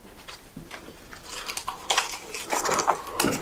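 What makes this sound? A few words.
rustling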